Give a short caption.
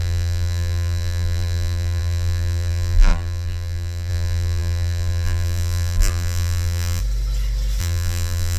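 Kitchen clatter: scattered clinks and knocks of dishes, utensils or jars being handled.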